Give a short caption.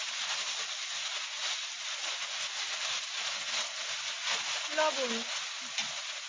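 Steady sizzle of a tempering frying in hot hilsa fish oil in a pan, with panch phoron and green chillies. A few light knocks from a utensil come now and then.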